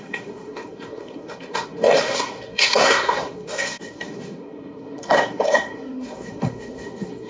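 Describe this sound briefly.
Dishes, containers and cutlery clinking and clattering as they are handled and set down on a kitchen counter.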